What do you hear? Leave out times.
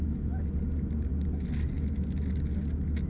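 Cabin noise of a Boeing 787-9 airliner taxiing: a steady, loud low rumble of engines and airframe, with scattered clicks and rattles.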